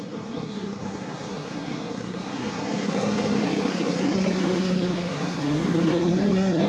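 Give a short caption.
A motor vehicle engine running and revving, its pitch rising and falling.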